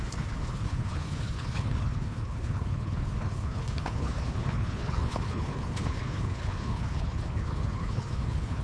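Street traffic rumbling steadily, with a few faint clicks and knocks scattered through it.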